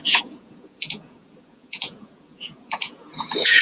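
Computer mouse clicks: one click near the start, then three double clicks about a second apart.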